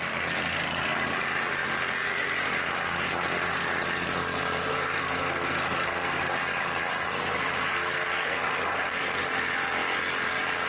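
Gas-engine plate compactor running steadily while it vibrates across a new patio to compact it.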